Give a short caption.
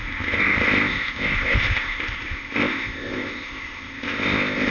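KTM 350 XC-F four-stroke single-cylinder dirt bike engine running hard on a forest single track, the revs rising and falling with the throttle. Sharp knocks and clatter from the bike over rough ground come through at intervals.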